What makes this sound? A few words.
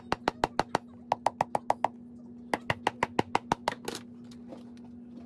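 tapping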